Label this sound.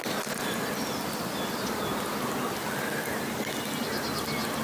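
bird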